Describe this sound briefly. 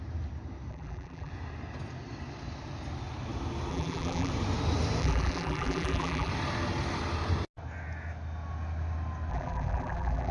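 City buses pulling away and driving past.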